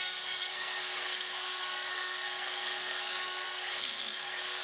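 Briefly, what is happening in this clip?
Proxxon mains-powered rotary drill running at high speed, about 20,000 rpm, in a pantograph engraver, its small cutter milling nickel silver sheet. A steady high whine with an even cutting hiss, holding level throughout.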